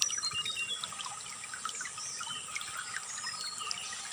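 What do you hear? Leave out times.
Trickling water, with a brown-chested jungle flycatcher's short chirps, rapid trills and a falling whistle scattered throughout over a steady high ringing.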